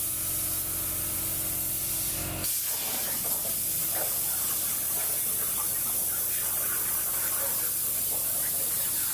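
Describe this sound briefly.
CNC plasma cutter cutting 3/16-inch steel plate: a loud, steady hiss from the arc and its air stream, with a steady hum underneath.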